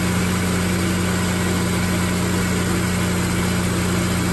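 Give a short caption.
Honda S2000's DOHC VTEC four-cylinder engine idling steadily and evenly. The valve clearances have just been adjusted and the random misfire and sputter it had at idle is gone.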